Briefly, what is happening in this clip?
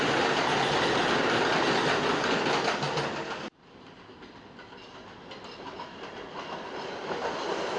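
New York City Subway train on elevated steel track.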